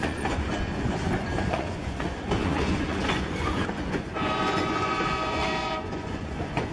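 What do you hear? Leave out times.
CSX freight train rolling slowly past, its wheels clicking over the rail joints, while the diesel locomotive's multi-note horn sounds four blasts.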